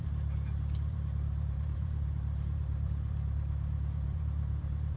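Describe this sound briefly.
Light aircraft's piston engine and propeller heard from inside the cabin, running with a steady low drone.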